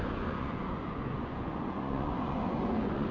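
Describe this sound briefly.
Road traffic: a vehicle passing in the street.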